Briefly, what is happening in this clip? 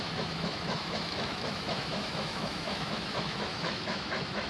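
LMS Black 5 steam locomotive No 45212 chuffing as it pulls away with its train, the exhaust beats quickening and blending into a steady rush as it draws off.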